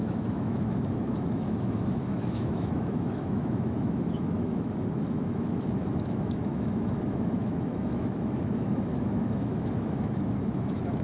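Steady low rushing drone of an Airbus A350-900ULR airliner cabin in flight. A few faint clicks come near the end as cola is poured from a can into a plastic cup.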